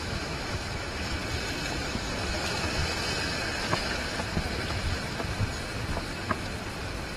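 Steady wash of sea surf on the rocks with wind rumbling on the microphone, and a few faint small clicks.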